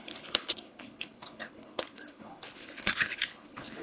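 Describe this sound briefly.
Football trading cards and their packs being handled at a table: scattered soft clicks, slides and brief rustles of card stock and wrappers.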